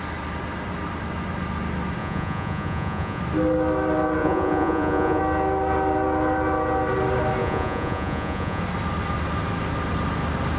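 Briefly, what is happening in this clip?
Three GE diesel locomotives of a CSX freight train pulling away from a stop under heavy throttle, their engine drone growing louder as they approach.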